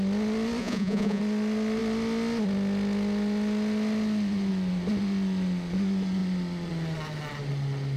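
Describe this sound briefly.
Onboard sound of a Formula 3 single-seater's engine at racing revs.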